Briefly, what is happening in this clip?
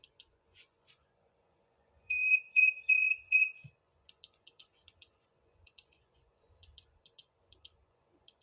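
Buzzer on a Dahua NVR4108HS network video recorder circuit board sounding three bursts of rapid, high beeps.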